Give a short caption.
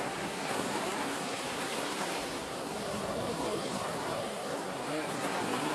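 Sea waves breaking on the shore.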